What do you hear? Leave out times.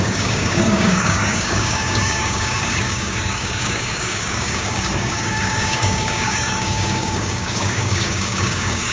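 Handheld spray nozzle running a steady stream of water over a wet dog's coat in a stainless steel grooming tub, rinsing the shampoo out.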